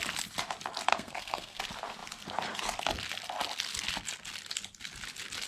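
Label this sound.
crinkle toy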